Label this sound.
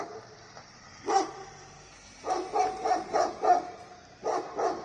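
dog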